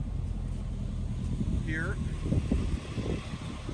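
Wind buffeting the microphone: a loud low rumble that eases about three seconds in, with a single spoken word midway.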